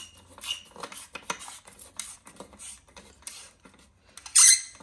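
Light clicks and scraping of electrical wires and tools being handled at a breaker panel during wiring, with one short, louder scrape about four and a half seconds in.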